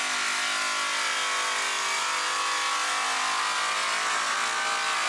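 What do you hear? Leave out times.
High-speed rotary polisher with a yellow compound-loaded buffing wheel running against an aluminum driveshaft: a steady motor whine with a rubbing hiss.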